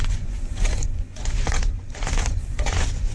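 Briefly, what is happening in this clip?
Bubble wrap and crumpled kraft packing paper rustling and crinkling as they are pulled out of a cardboard box, in runs of quick irregular crackles over a steady low rumble.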